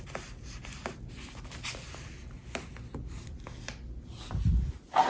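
Colored pencil scratching as it traces around a paper pattern piece laid on quilted fabric, in many short strokes. A soft thump comes about four and a half seconds in, followed by a brief rustle near the end.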